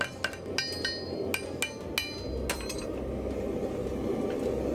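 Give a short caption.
A hand hammer strikes a red-hot steel horseshoe on an anvil.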